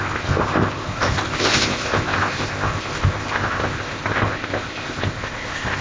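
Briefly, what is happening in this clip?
Steady running noise of a moving vehicle heard from inside, with wind rushing past the open window and scattered light clicks and rattles.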